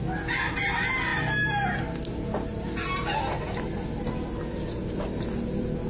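A rooster crowing once, about a second and a half long, starting a little under half a second in, with a shorter call about three seconds in.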